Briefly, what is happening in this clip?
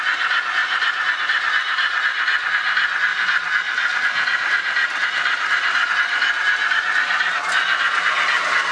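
Model trains running on the layout's track.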